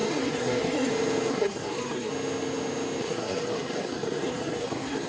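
Liebherr gear hobbing machine running with a steady whir and hum, a few held tones over a haze of machining noise. The sound drops a little in level about a second in.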